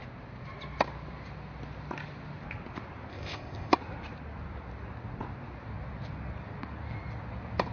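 Tennis racket striking a tennis ball in a rally: sharp pops, the strongest at the start, about three and a half seconds in and near the end. Fainter ball hits and bounces fall between them.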